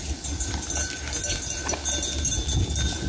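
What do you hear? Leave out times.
A flock of sheep grazing on dry stubble: faint clicks of grass being cropped and hooves shifting, under a faint steady high tone.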